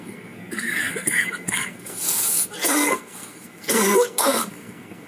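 A person coughing and clearing their throat in a string of loud, short bursts, over the steady rumble of car-wash machinery heard from inside the car.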